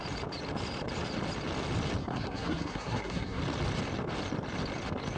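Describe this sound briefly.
Honda CX500 V-twin engine running under a ride, mixed with wind buffeting the microphone.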